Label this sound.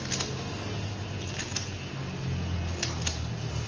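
scissors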